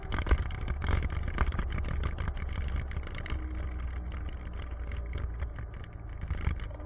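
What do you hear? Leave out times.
Wind buffeting and rumbling on the microphone of a moving action camera, with road and vehicle noise underneath and irregular crackles from gusts hitting the mic.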